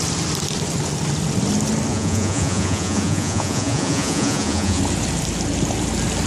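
Motorboat towing a banana boat, its engine running steadily under way with water rushing and splashing past the hull.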